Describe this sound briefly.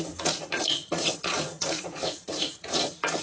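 Dry raw rice grains being stirred and scraped around an aluminium kadai with a flat-bladed spatula during light dry-roasting.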